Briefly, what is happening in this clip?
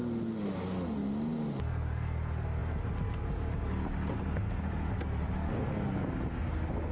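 Can-Am Maverick side-by-side's turbocharged three-cylinder engine heard from the cockpit.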